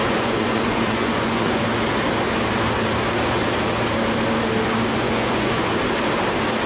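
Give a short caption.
R160 subway train standing at the platform with a steady low hum over loud station noise.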